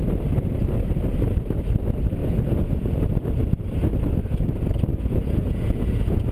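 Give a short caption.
Yamaha XT1200Z Super Ténéré's parallel-twin engine running as the motorcycle is ridden, mixed with steady rushing wind on the rider-mounted camera's microphone.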